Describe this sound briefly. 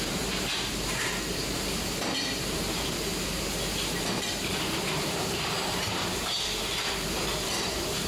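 Single-tank conveyor dishwasher running: a steady hum with a hiss of water spraying inside the machine, and frequent clanks of pots and pans knocking in their racks as the conveyor carries them through.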